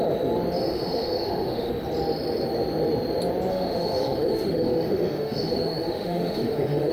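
Insects trilling at a high pitch in short repeated phrases, over a louder, steady mix of lower background sounds.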